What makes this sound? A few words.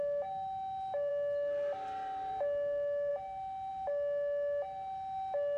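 train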